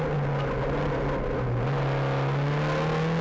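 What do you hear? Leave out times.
Rally car's engine heard loud from inside the cabin on a stage run.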